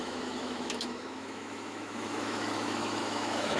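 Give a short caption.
Window air conditioner's fan motor and blower running steadily with the cabinet cover off, which makes it a little noisier; the compressor is off.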